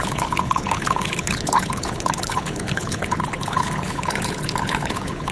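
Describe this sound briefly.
A thin stream of flush water and coolant pouring from a motorcycle's cooling-system drain-bolt hole and splashing into a plastic tub of liquid. It is a steady trickle with many small splashes, the cooling system being drained during a coolant flush.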